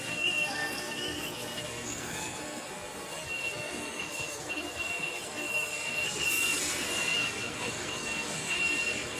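Steady mechanical background noise of a warehouse, with a thin high whine through most of it and a brief high hiss about six and a half seconds in.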